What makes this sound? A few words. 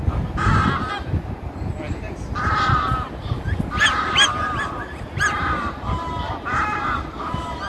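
goose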